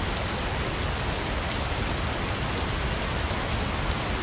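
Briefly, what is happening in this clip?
Steady rain: an even hiss dotted with many small, sharp drop ticks.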